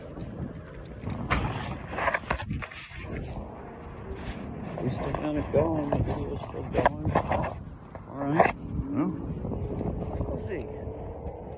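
Riding an electric scooter over asphalt: steady wind and road rumble on the phone's microphone, with several sharp knocks and rattles from bumps, and a faint steady tone that rises slightly near the end.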